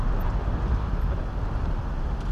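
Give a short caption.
Street traffic, cars passing through a city crossing, under a heavy, steady wind rumble on the microphone.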